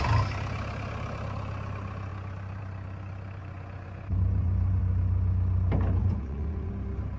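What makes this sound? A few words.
backhoe engine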